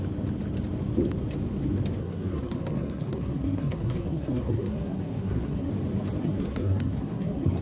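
Rain falling hard, with many small drops ticking on the window glass.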